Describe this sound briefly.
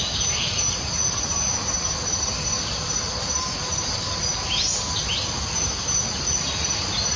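Steady chorus of insects such as crickets, a continuous high-pitched trill at two steady pitches over a low background rumble, with scattered short chirps.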